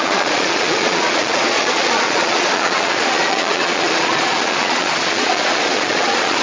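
Large ornamental fountain's jets splashing into its basin, a steady rushing of water.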